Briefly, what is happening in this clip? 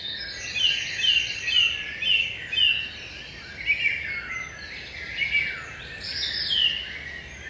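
Several songbirds singing at once, a continuous chorus of overlapping chirps and rapid trills.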